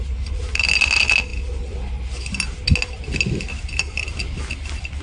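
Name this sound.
glass bottle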